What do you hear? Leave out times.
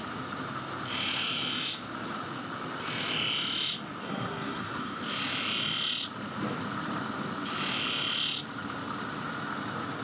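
A motor-driven bench wheel spins with a steady hum.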